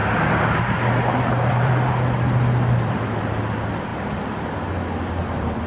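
Street traffic: a motor vehicle's low engine hum over steady street noise, fading about three and a half seconds in.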